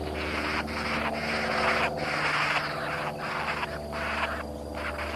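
A rasping, buzzing animal chorus that keeps breaking off and starting again, over a steady low hum.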